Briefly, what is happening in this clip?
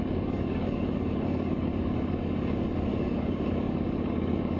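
Victory High Ball's big V-twin engine running steadily at cruising speed, heard from the handlebars, its pitch shifting a little now and then.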